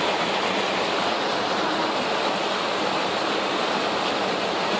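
Fast-flowing floodwater rushing past and against a stranded car, heard from inside the car as a steady, even rush of water.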